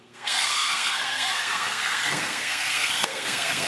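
Several radio-controlled UTV models launch off the start line together. Their motors and drivetrains whine, starting suddenly about half a second in and rising and falling in pitch as they accelerate across the concrete floor.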